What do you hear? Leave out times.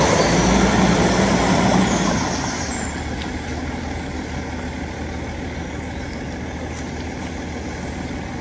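Range Rover wading slowly through a flooded ford.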